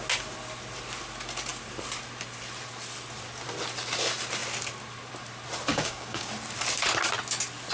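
A kitten's paws and claws tapping and scraping at a hamster cage's wire bars and plastic base, with rustling of the cloth it lies on. The tapping thickens about five and a half seconds in, and a dull thump comes near the end as the kitten's body presses against the cage.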